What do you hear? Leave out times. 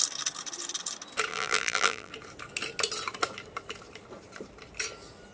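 Scattered metallic clinks and clatters as small metal parts and a cut tin can are handled against an old frying pan.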